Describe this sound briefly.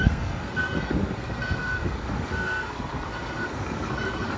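2006 GMC 7500 stake truck's 7.8-liter diesel running while its reversing alarm beeps steadily at one pitch.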